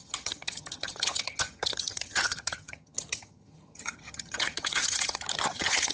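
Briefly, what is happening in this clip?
Contact-lens packaging being opened by hand.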